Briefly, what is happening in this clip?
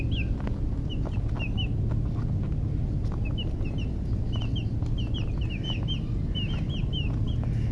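A group of domestic chicks peeping.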